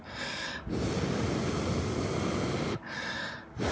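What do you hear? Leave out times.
A person blowing breath close to the microphone.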